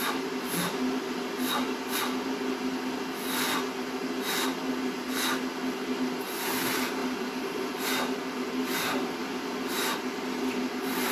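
A person blowing short, repeated puffs of breath onto wet poured acrylic paint, about one puff a second, to push it outward into a bloom. A steady low hum runs underneath.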